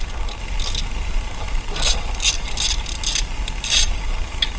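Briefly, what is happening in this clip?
Metal hand tools clinking and a ratchet clicking in short runs as the power steering pump's 14 mm bolts are worked loose through the pulley's access holes.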